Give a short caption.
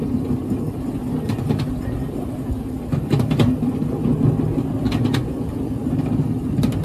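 Ride-on miniature railway train rolling along the track: a steady low rumble from the wheels, with irregular sharp clicks as they pass over the rail joints.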